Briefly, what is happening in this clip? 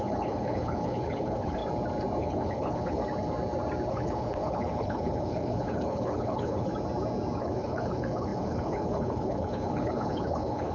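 Air-driven aquarium sponge filters bubbling and gurgling steadily, with a steady hum underneath.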